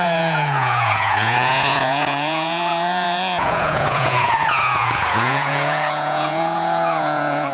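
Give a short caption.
Rally cars, among them a Ford Escort, an Opel Kadett and a Citroën Saxo, taken hard through a corner one after another. Engines rev high and drop again and again with gear changes and lifts, while tyres slide and scrabble on loose gravel.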